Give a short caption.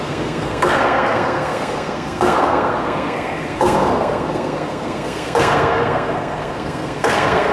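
A wooden plank swung hard against the 13.5 mm safety-glass front of an outdoor LCD sign.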